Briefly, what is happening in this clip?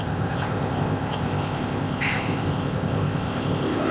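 2006 Ford Mustang convertible's power top folding down, its motor running with a steady hum and faint whine.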